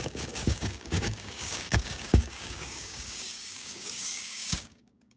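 Plastic wrapping rustling and crinkling as a speaker is handled in its cardboard box, with several sharp knocks from the handling. The sound cuts off about four and a half seconds in.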